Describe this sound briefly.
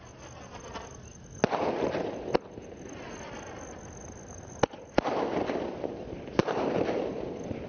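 An Ajanta 12-shot sky shot, a multi-shot aerial firework, firing its shots one after another.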